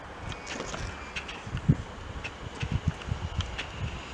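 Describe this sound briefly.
TrainOSE Siemens Desiro electric multiple unit arriving and braking to a stop: its motor whine slides down in pitch as it slows, and a high-pitched brake squeal grows louder.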